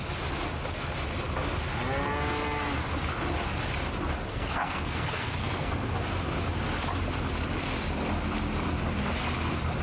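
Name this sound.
cow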